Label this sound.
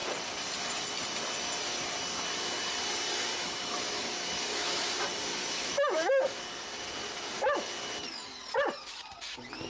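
pressure washer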